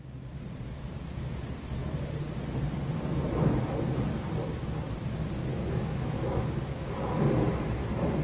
Sound effects > Vehicles
AEROJet-Samsung Galaxy Smartphone, CU Pass Overhead in Rain 01 Nicholas Judy TDC
A jet passing overhead in rain.
jet, overhead, pass, Phone-recording, rain